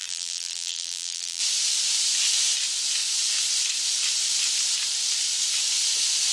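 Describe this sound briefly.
Sliced onions and sausage sizzling in a frying pan, a steady hiss, with scattered sharp clicks as they are stirred and three dull knocks as the pan is moved and tossed on the burner.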